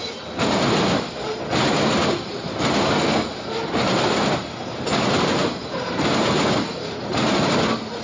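Freight train cars rolling past at speed, a steady rhythm of noisy surges about once a second as car after car goes by.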